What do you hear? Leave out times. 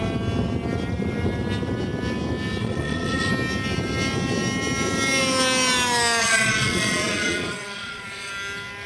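Radio-control GeeBee profile 3D model plane flying tailless on elevons, its engine and propeller note rising and falling in pitch as it throttles and passes overhead.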